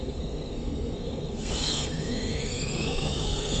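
Brushless 3450 kV motors on a propless 5-inch FPV quad, powered from a 3S battery, spin up about one and a half seconds in: a high whine that rises slowly in pitch as the throttle comes up. They run without the heavy jitter, with only a slight oscillation, a sign that the P gains are a little high.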